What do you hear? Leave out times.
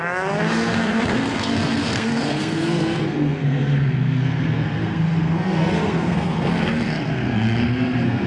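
Drift cars sliding in tandem, among them a BMW E92 with a swapped Mercedes M111 four-cylinder: engines revving up and down over and over as they hold the slides, with tyres squealing and skidding.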